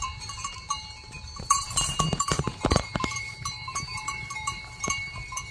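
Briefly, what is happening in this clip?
Cowbells of several pitches clanking and ringing without pause as a herd of cows walks by.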